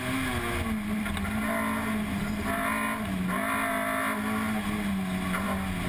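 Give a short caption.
Toyota 4A-GE 20-valve twin-cam four-cylinder engine of an AE82 Corolla driven hard, its revs climbing and dropping back several times through gear changes. Heard from outside at the front of the car, with steady road and wind noise underneath.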